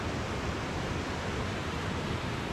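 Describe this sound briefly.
Water rushing down a mountain waterfall and cascading creek: a steady, loud hiss of falling white water.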